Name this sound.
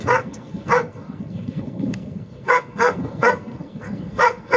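dog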